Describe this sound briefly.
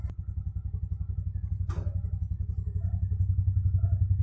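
Yamaha Mio motor scooter's engine idling steadily.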